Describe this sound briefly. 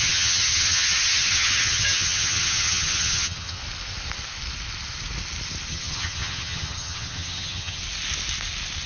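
Bacon, onion and mushrooms sizzling in a cast-iron pan over an open fire, stirred with a wooden spatula, with scattered crackles and spatters.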